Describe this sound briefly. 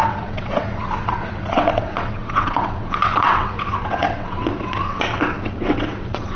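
Close-up chewing of grapes.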